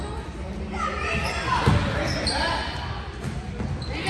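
Voices calling out and a basketball bouncing on a hardwood gym floor, echoing in a large gymnasium, with a sharper thud about two seconds in.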